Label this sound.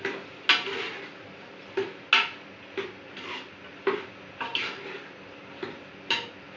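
spoon in pot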